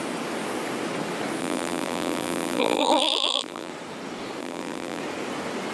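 Feral billy goat giving a single quavering bleat, under a second long, about two and a half seconds in.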